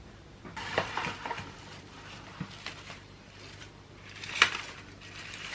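Plastic cling wrap crinkling and rustling as it is stretched over a plate and pressed around the rim, with a few light clicks and one sharp tap a little past two-thirds of the way in.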